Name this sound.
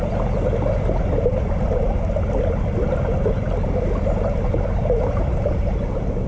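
boat engine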